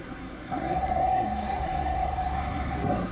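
Removal truck's electric tail-lift pump running: a steady whine that rises briefly to its pitch about three-quarters of a second in, holds for a little over two seconds, and stops with a short knock.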